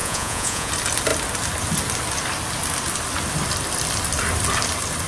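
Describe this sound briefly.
Onion and potato pakoras deep-frying in hot oil: a steady sizzle.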